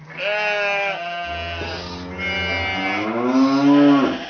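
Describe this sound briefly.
Long, wavering bleats in the manner of a sheep or goat.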